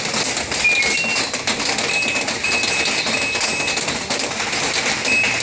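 Samsung top-load washing machine's control panel beeping as its buttons are pressed: a few short beeps of changing pitch about a second in, three longer beeps between two and four seconds, and one more short beep near the end. Under the beeps is a steady rattling hiss.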